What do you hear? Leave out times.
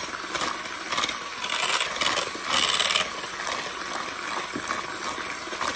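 A five-speed electric hand mixer running steadily, its wire beaters churning through thick cake batter, with occasional clicks as they knock the bowl.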